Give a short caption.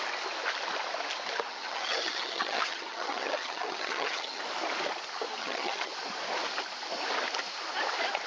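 Shallow stream rushing steadily over stones.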